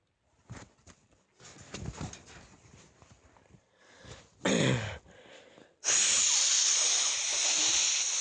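A person's breath and mouth noises: faint breathing, a short loud vocal sound that falls in pitch about four and a half seconds in, then a long loud hiss of breath lasting about three seconds that cuts off near the end.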